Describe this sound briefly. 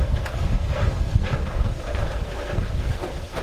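Wind buffeting the microphone with an unsteady low rumble, mixed with scattered light clicks and rustles.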